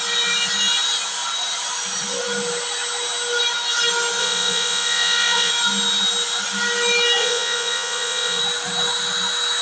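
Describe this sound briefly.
Router spindle of a homemade CNC machine running at speed while its bit carves lettering into MDF board: a steady high whine over the rougher, uneven sound of the cut.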